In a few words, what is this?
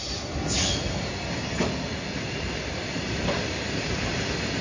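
freight train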